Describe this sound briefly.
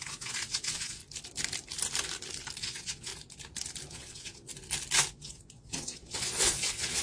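Thin clear plastic wrap crinkling and tearing as it is pulled off a pen by hand.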